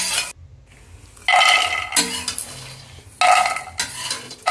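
Flat spatula scraping across a kadhai as roasted makhana (fox nuts) are scooped out, in two loud ringing scrapes about 1.3 and 3.3 seconds in. Near the end comes a quick patter of clicks as the nuts drop into a bowl.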